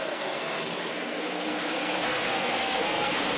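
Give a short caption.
A pack of NASCAR race trucks' V8 engines at full throttle as the field accelerates on a restart and passes the grandstand.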